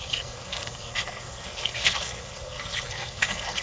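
Shallow water in a plastic wading pool trickling and splashing lightly as a toddler moves in it, with small irregular splashes that get busier near the end as he stands up.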